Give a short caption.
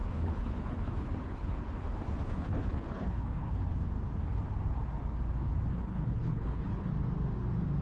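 Steady road traffic on a city street, cars running past.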